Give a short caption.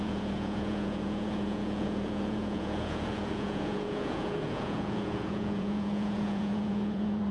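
Large Perkins diesel generator engine running steadily with a strong, even hum.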